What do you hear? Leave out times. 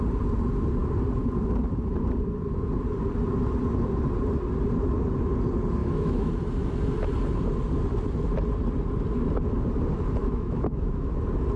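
Steady low rumble of wind and road noise on a moving microphone, with a faint steady tone above it.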